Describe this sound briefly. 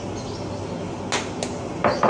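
Kitchen bowls, jars and containers being set down and handled on a countertop.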